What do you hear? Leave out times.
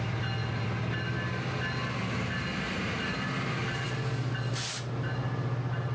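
MP36PH3-C diesel locomotive pulling slowly into a station.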